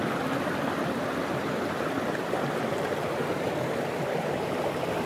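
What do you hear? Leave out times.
Stream water running steadily over rocks.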